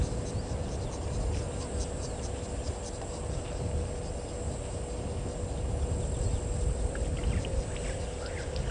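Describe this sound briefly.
Outdoor bush ambience: a low rumble of wind on the microphone, a steady high insect buzz and a steady faint hum.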